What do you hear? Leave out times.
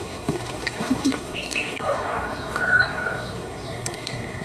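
Chickens clucking.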